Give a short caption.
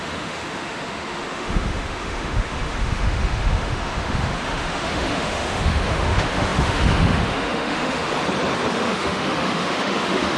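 A river running over rocks below a bridge.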